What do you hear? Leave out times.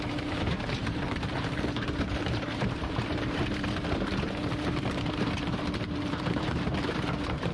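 Rear-loader garbage truck's hydraulic packer blade sweeping and compacting household junk in the hopper: a dense crackle and crunch of breaking debris over a steady hydraulic whine.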